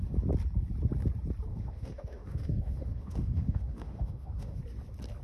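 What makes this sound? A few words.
wind, horse grazing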